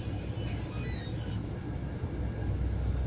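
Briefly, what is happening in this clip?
Scania coach's diesel engine and road noise heard from inside the cabin on the move.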